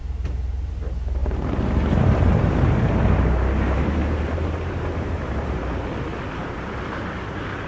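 Ford F-150 pickup truck pulling away on a snowy road: the engine and tyre noise build about a second in, then fade slowly as the truck drives off, over a steady low engine hum.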